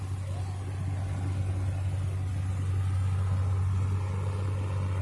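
Diesel engine of a multi-deck river passenger launch passing close by: a steady low drone that grows gradually louder.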